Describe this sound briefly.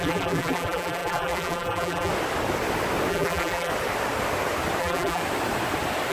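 Small sea waves breaking and washing over a shallow beach: a steady rush of surf.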